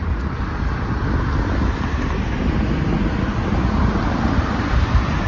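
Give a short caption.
Road traffic passing close by.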